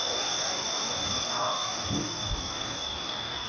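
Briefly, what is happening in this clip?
Steady insect chorus, a continuous high-pitched trill.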